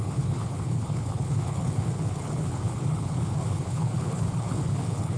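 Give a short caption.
Large car ferry's 4,400-horsepower diesel engines running at full throttle, a deep, steady rumble with churning propeller wash and wind on the microphone.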